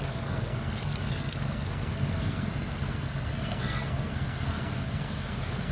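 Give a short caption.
Engine and road noise heard from inside a moving car's cabin.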